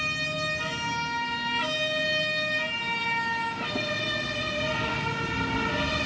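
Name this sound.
siren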